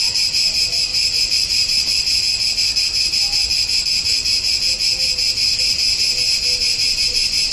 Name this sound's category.
Sound effects > Natural elements and explosions